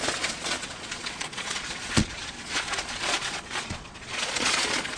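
Brown paper wrapping rustling and crinkling in uneven bursts as an item is unwrapped by hand, with one sharp knock about two seconds in.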